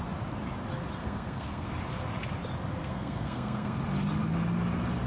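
Outdoor background: a steady low rumble with a distant engine hum, growing louder from about four seconds in, then dropping out abruptly near the end.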